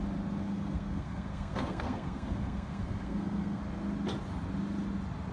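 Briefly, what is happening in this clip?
New Holland LX665 Turbo skid steer loader's turbo diesel engine running steadily, with a few sharp knocks from the loader arms and bucket being worked.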